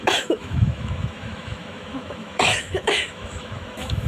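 A person coughing: one cough just after the start, then two coughs close together near the end.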